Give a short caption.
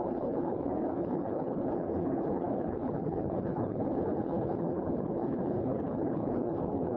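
Bell 206 JetRanger helicopter in flight, heard from on board as a steady, muffled drone of rotor and turbine.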